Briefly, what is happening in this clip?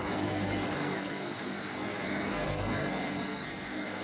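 LG CordZero cordless stick vacuum running steadily, its powered brush head agitating carpet.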